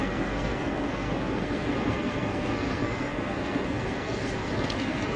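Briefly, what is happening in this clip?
Vehicle driving along a rough farm lane, a steady low rumble of engine and road noise heard from inside the cab.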